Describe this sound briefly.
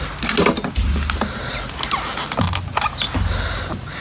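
Scattered soft taps and sharp clicks of paper-crafting tools being handled: a plastic-cased ink pad dabbed onto a clear stamp, and small magnets set down on a hinged stamping platform.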